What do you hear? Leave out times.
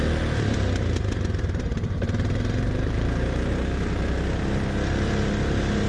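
Quad (ATV) engines running close by, idling with pitch rising and falling as the throttle is blipped.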